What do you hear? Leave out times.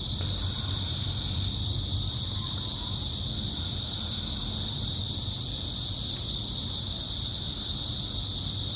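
Steady, unbroken chorus of night insects, crickets, shrilling continuously, with a faint low hum underneath.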